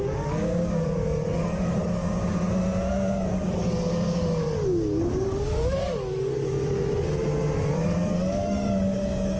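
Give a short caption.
FPV racing quadcopter's brushless motors and propellers whining, heard from the onboard camera, the pitch dipping and climbing again several times as the throttle changes.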